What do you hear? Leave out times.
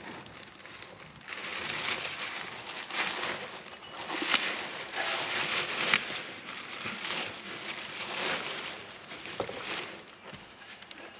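Cardboard box and its paper and plastic packing being pulled open and rummaged through: irregular crackling and rustling with scattered sharp clicks.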